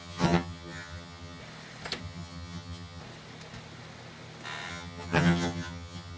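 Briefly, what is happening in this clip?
Irregular wooden knocks and scrapes as a plywood deck panel is moved and set down and hands work in the opening beneath a boat deck, about a dozen sharp knocks spread unevenly through.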